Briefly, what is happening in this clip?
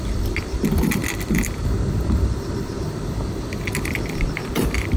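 A dog eating from a stainless steel bowl: irregular metallic clinks and knocks as its muzzle and teeth hit the bowl, a few louder than the rest.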